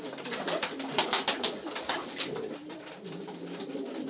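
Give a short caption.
A flock of Stawak pigeons cooing continuously in a small wooden loft.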